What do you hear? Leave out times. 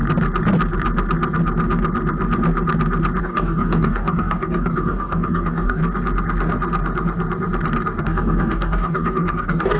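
An engine running steadily and loud at an unchanging pitch, with a few short knocks.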